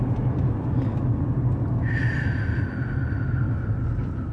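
Steady low rumble of a car driving, heard from inside the cabin. About halfway through, a thin whine comes in and slowly drops in pitch.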